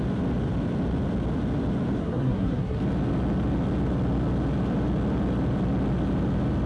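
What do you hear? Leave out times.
Steady drone of a light aircraft's propeller engine in level flight, heard from inside the cockpit along with airflow noise. The pitch and level hold constant throughout.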